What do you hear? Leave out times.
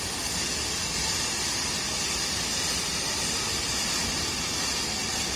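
Fountain fireworks on a castillo, a pole-mounted ground fireworks frame, spraying sparks with a steady, even hiss.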